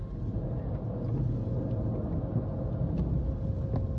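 Automatic car wash's soft cloth strips dragging and slapping across the windshield, heard from inside the car as a steady low rumble with a few light clicks.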